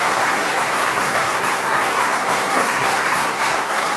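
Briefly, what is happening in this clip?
Audience applauding, a dense steady clapping that starts suddenly and holds on.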